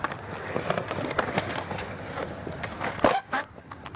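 Skateboard wheels rolling on concrete with small clicks, then one loud clack of the board about three seconds in.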